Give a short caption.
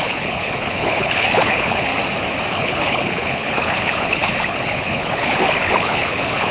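Steady rushing of a flowing river.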